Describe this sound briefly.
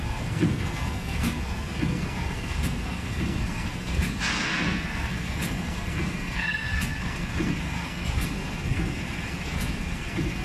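Automatic zipper-pouch form-fill-seal packing machine running.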